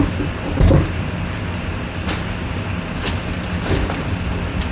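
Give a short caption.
Handling of a drawstring bag as a football sealed in a clear plastic bag is pulled out of it.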